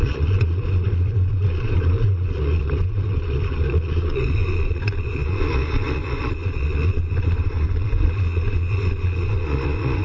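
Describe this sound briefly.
Mountain bike rolling fast over a dirt trail, heard through a bike-mounted action camera: a steady loud rumble of wind buffeting and tyre on dirt.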